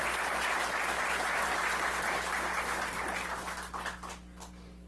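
Audience applauding; the clapping fades about three to four seconds in and ends in a few last scattered claps.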